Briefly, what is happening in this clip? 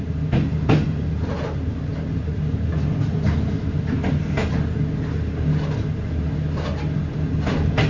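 Passenger train pulling away from a station, heard from on board: a steady low rumble of the running gear.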